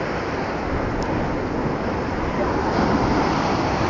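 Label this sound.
sea waves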